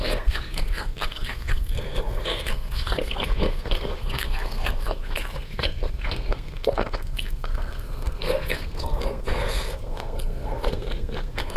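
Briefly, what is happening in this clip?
Close-miked biting and chewing of sweet-and-spicy Chinese sausage (lachang): a continuous run of irregular small clicks and crunches from the mouth.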